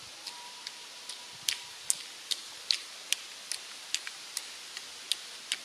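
Pole tips clicking on a gravel road with each pole plant, about two to three sharp clicks a second, getting louder toward the end as the strider comes closer. A brief low rumble at the very start.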